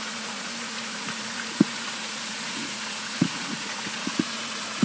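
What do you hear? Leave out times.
Steady rushing spray of a floating pond fountain.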